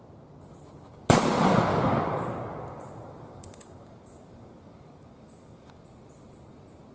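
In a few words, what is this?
revolver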